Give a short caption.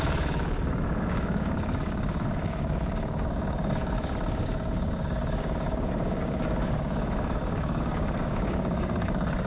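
Fishing boat's engine running steadily with the boat under way.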